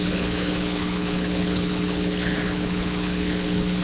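Steady electrical mains hum, a buzz of several steady tones over a faint hiss, with one tiny tick a little under two seconds in.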